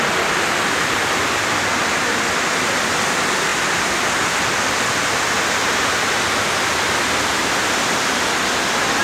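Waterfall and rocky stream rushing steadily in an even, unbroken roar of water.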